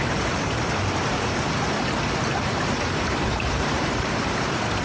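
Steady trickling and splashing of aquarium water circulation, with a few faint ticks.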